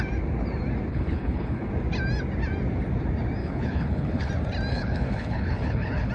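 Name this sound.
bird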